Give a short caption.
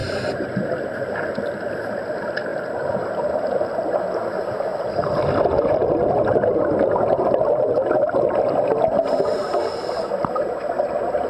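Steady muffled underwater bubbling and rushing air from air-fed sea-walk diving helmets venting bubbles.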